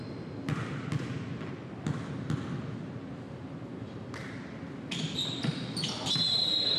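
A basketball bouncing irregularly on a gym's hardwood floor, echoing in the large hall. Near the end come high squeals, one held for about a second and louder than the bounces.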